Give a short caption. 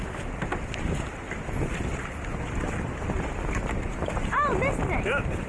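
River water rushing and splashing around a racing canoe as it paddles through rough water, with wind buffeting the microphone.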